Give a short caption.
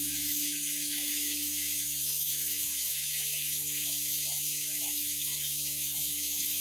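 Garden hose spray nozzle hissing steadily as a jet of water sprays against the shed's base.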